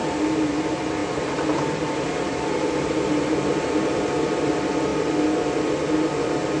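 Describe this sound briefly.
Steady, loud whir of running Antminer cryptocurrency-mining machines' cooling fans, with a few steady humming tones over the rush of air.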